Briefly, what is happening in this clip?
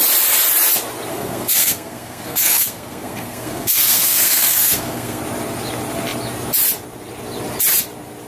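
Gravity-feed air spray gun hissing in a dozen or so separate bursts as the trigger is pulled and released, each pass laying silver paint on a plastic trim molding.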